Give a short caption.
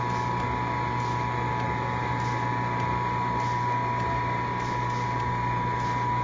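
Electric motor running steadily, a low hum with a constant high whine that never changes in level.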